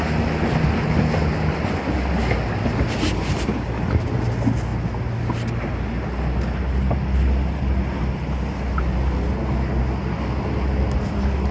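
A boat's engine running with a steady low hum, its note shifting slightly a few times, under wind rushing on the microphone and water noise.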